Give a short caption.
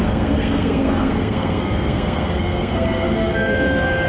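Inside a Kawasaki Heavy Industries C151 metro car standing at a platform: a steady hum and low rumble from the stationary train under passenger voices.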